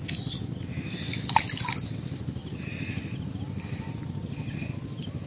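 Water dripping and trickling off a wet monofilament gill net as it is hauled in by hand from the water, with a few small clicks over a steady low background.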